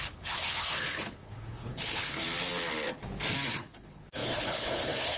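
Cordless power tool, run in four bursts of about a second each, driving in the radiator's bolts.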